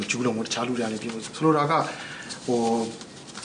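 Only speech: a man talking in Burmese, with short pauses between phrases.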